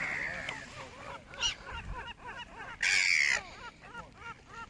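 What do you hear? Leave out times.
Ducks and gulls calling on a pond.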